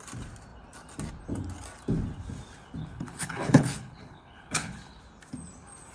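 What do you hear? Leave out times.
Steel trowel working mortar and bedding bricks: irregular sharp taps and knocks of the trowel and bricks, with scraping of mortar, throughout.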